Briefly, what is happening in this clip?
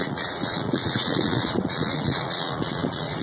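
Aerosol spray-paint can hissing in long sprays of black paint, with short breaks between passes.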